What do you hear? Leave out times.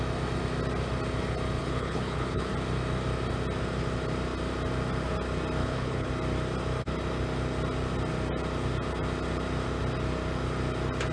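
Engine of a small firewood processor running steadily.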